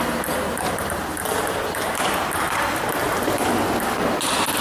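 Table tennis balls clicking sharply and irregularly off bats and tables during rallies at more than one table.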